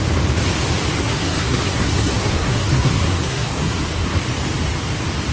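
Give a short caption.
Heavy rain falling steadily.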